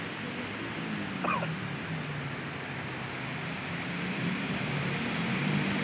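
Steady outdoor background noise with low wavering tones, and a short, sharply falling squeak about one and a half seconds in.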